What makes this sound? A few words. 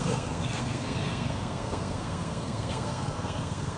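vehicle engine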